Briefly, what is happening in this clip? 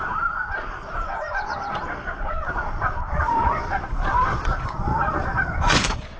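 A flock of geese honking.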